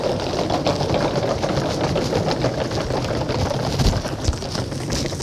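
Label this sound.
rolling suitcase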